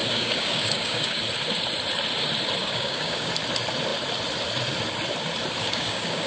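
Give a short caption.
Shallow river rushing over rocks and a small cascade, a steady noise throughout.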